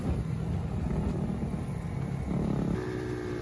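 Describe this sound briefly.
Yamaha YZ250F four-stroke single-cylinder dirt bike engine running while riding.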